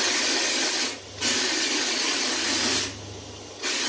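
Homebuilt vapour blaster's nozzle spraying a jet of wet abrasive slurry onto zinc-plated steel, a loud hiss in three bursts with brief breaks about a second in and near the end, over a steady low hum. A quick, light pass to brighten the fresh zinc plating without stripping it.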